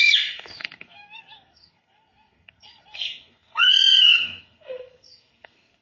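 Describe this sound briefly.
Indian ringneck parakeet calling with sharp, high squawks.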